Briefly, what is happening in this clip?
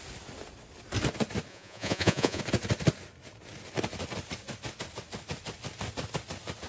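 Clear plastic bag holding cut eggplant pieces and starch, crinkling loudly as it is gathered closed.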